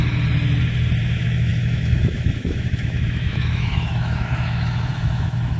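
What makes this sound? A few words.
tractor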